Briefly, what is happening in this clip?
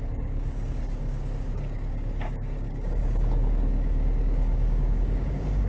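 Steady low engine and road drone heard from inside a car.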